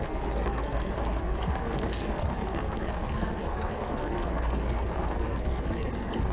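Steady rush of running or pouring water, a continuous wash of noise speckled with many small splashing ticks.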